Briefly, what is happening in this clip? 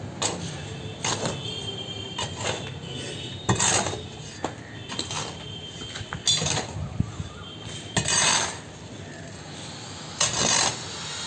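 A short-handled metal hoe chopping into and scraping through a heap of potting soil.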